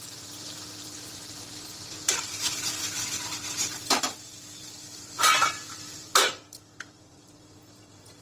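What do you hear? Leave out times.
Wet spice paste hitting hot oil in a kadhai.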